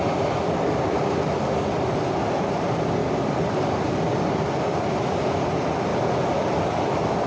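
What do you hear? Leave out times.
Interior of a Kawasaki/CRRC CT251 metro train car running at speed between stations: a steady rumble of wheels on rail and running gear, with a faint steady hum.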